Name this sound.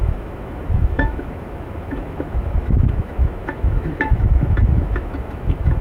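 glassware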